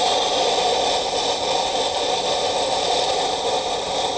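Refrigerant gas hissing out of an air conditioner's sawn-through line, the system not discharged first; a steady hiss that slowly dies away.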